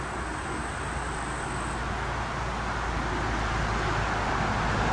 Moletai, Lithuania, soundscape at resort
spa hotel, some traffic...and forest